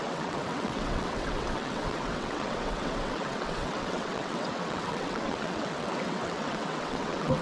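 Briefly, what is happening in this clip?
Steady rushing of a stream's flowing water.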